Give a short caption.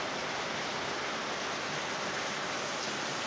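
Heavy rain falling in a steady downpour, an even hiss that does not let up.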